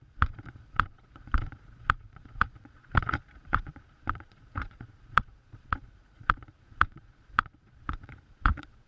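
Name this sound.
footsteps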